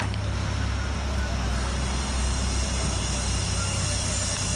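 Steady low outdoor rumble, with one sharp click just after the start.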